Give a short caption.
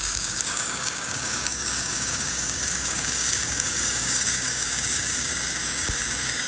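Dual-shield (gas-shielded flux-cored) wire welding arc on structural steel.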